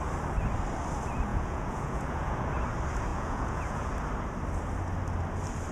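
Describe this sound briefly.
Wind buffeting the microphone: a steady low rumble with hiss over it.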